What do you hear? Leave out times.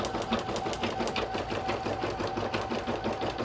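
Brother PE770 embroidery machine stitching out a design at a slow 300 stitches per minute.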